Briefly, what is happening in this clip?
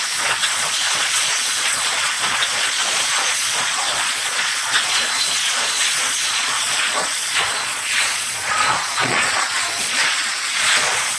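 Steady hiss of factory machinery from an automated solar-cell layup line, with faint high-pitched whines that come and go and scattered light clicks.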